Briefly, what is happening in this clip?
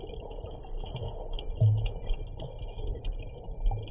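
Underwater sound picked up by a submerged camera: scattered sharp clicks and a steady high hiss.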